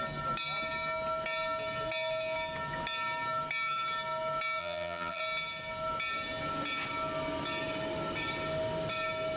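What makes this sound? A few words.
steam locomotive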